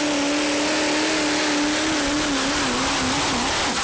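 Pulling tractor's engine running flat out at high revs under load, a loud steady drone that wavers up and down in pitch over the last second or so.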